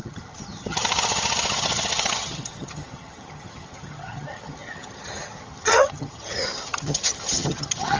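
Airsoft electric gun (AEG) firing a full-automatic burst of about a second and a half, starting about a second in: a fast, continuous string of shots. Later come a few short sharp sounds and brief shouts.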